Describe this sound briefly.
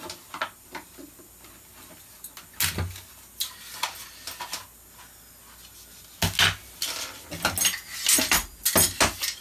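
Hard plastic and metal rifle parts being handled on a workbench: scattered clicks and knocks.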